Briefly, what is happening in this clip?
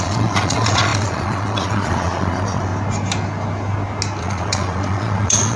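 Light clicks and taps of a hard plastic toy vehicle (a ThunderCats ThunderRacer) and a metal tape measure being handled together.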